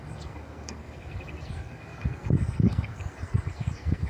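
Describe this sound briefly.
Birds chirping over a quiet pond-side background.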